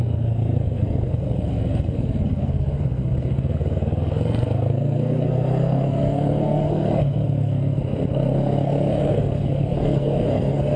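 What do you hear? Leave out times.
Yamaha X-Max 250 scooter's single-cylinder four-stroke engine running under way, its pitch dropping and rising again a few times as it slows and picks up speed.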